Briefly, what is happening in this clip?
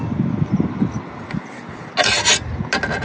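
Metal wrench working a nut on a metal light bracket, clicking and clinking in three short bursts of rapid ticks.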